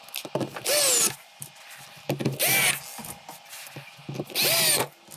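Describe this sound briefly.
Cordless drill driving screws through a metal table-leg mounting plate into the wooden table top, in several short runs, each a rising whine.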